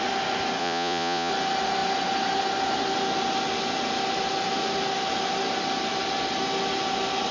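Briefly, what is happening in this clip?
Grizzly G0602 metal lathe running with a steady high whine while a boring bar cuts a recess into a spinning aluminum part.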